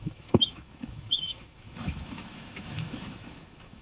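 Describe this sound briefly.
Racing pigeons cooing in low, repeated phrases that stop and start with a few quiet gaps.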